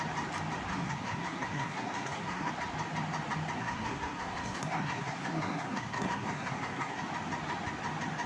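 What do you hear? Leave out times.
Steady low hum of background noise.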